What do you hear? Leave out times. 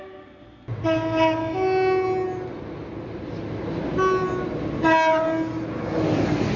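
Train horns sounding in quick succession: a long string of short blasts of different pitches, one after another.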